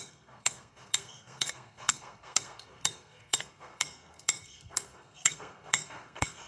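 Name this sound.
hammer on stone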